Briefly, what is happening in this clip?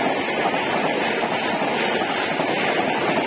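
Passenger coaches of an express train rushing past at speed close by.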